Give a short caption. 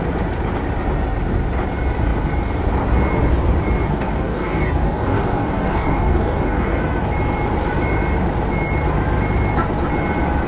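Hino Profia semi-trailer truck's diesel engine running steadily as it backs up.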